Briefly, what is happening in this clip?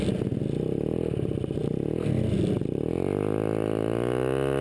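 Honda Ruckus scooter's single-cylinder engine running through a Leo Vince exhaust with its silencer removed, loud, while riding.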